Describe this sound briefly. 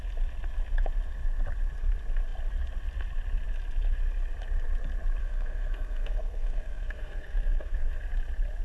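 Underwater ambience picked up by a camera in a waterproof housing: a steady low rumble with a faint steady hum above it and scattered small clicks.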